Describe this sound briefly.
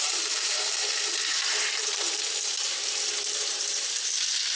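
Diced bacon and tomato sizzling in the hot cups of an electric pie maker: a steady hiss with scattered small clicks and taps as more food and utensils go in.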